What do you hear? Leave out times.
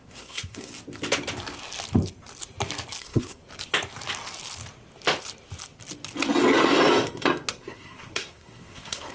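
Wooden spoon stirring and scraping thick tomato sauce in a cast-iron pan: irregular clicks and knocks of the spoon against the pan among wet, sloppy sounds of the sauce.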